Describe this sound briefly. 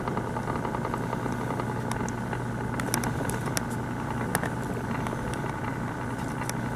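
Steady low mechanical hum, like a small electric motor running.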